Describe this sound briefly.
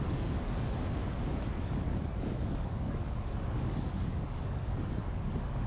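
Car driving along a road: a steady low rumble of road and engine noise with wind noise on the microphone.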